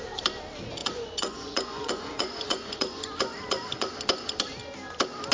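A wood drill bit, used as a makeshift centre punch, struck repeatedly against a scooter's metal handlebar tube to mark a spot for drilling. The strikes are quick and sharp, about three a second, and each rings briefly.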